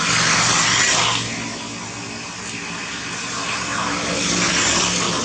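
Motor engine noise: a steady low hum that swells and fades twice, about half a second in and again near the end, as of vehicles going past.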